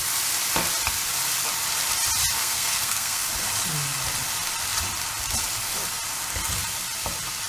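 Diced sweet corn and capsicum with flour and milk sizzling in a hot frying pan, with a steady hiss, while a wooden spatula stirs and scrapes through them. A few faint scrapes and taps of the spatula on the pan.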